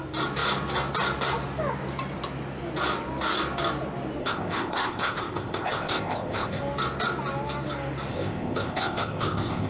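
A metal spoon clinking and scraping against the wire grate of a charcoal grill as oil is spread over the bars, in quick irregular clicks.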